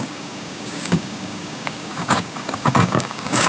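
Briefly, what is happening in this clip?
Metal utensil scraping and digging into crumbly fungus-bed substrate in a plastic tub: scattered soft clicks, scratches and crumbling taps at an irregular pace, heaviest in a few short clusters.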